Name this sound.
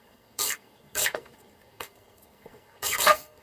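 electric drill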